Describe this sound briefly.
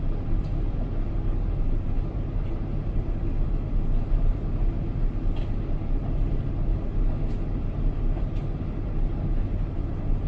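Indesit washing machine on the spin after the first rinse: the drum turning with a steady motor hum and low rumble, and a few faint ticks now and then.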